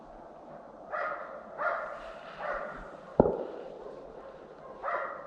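A hunting dog barking: three barks in quick succession, then a fourth near the end. About halfway through, a single sharp crack is louder than the barks.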